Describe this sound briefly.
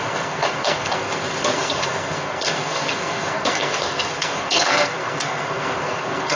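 Food sizzling in a wok over a gas burner while a metal wok ladle stirs, scrapes and clanks against the wok in irregular sharp knocks.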